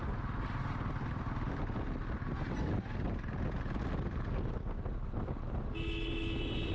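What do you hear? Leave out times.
A vehicle on the move, with low wind rumble on the microphone.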